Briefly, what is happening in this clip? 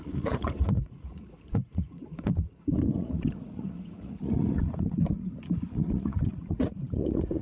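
Muffled underwater sound picked up by a submerged camera: an uneven low rumble of moving water, with scattered sharp clicks and knocks.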